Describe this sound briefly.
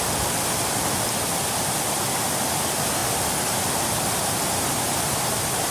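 Kravica Waterfall's cascades: a steady, unbroken rush of falling water.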